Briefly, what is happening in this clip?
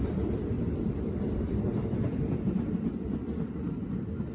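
R46 subway train running along the track: a loud, steady rumble with some clicking of the wheels over the rails.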